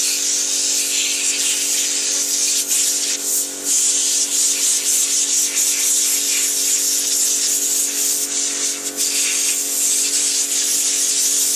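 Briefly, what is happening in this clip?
Compressed air hissing hard from an air blow gun, blasting dust out of computer parts, the hiss swelling and easing as the trigger is worked. A steady hum runs underneath.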